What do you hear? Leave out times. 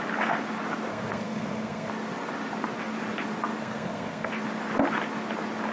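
Scattered light clicks and soft rustles of Bible pages being turned and handled, over a steady low hum.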